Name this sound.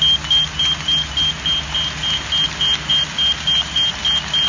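vehicle beeper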